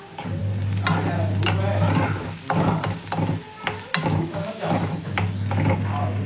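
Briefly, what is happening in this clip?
Steel spoon stirring and scraping chopped onions sizzling in a kadhai.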